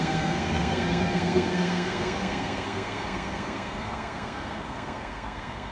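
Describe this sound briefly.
Double-deck electric suburban train pulling out of a station: traction motors whining and rising in pitch as it gathers speed, wheels rolling.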